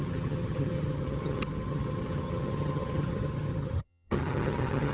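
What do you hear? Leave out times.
Seakeeper 16 gyrostabilizer running with a deep steady hum and a whine that slowly drops in pitch as its flywheel spins down.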